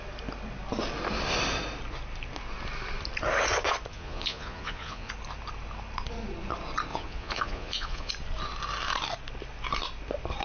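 Close-miked biting and chewing of a slice of watermelon-like food, with many crisp crunching clicks that come thicker in the second half.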